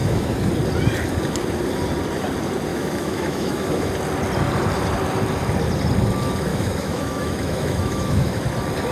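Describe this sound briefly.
Boeing 787 airliner's Rolls-Royce Trent 1000 engines running at low taxi power as it rolls past, a steady jet rumble and hum, with wind buffeting the microphone.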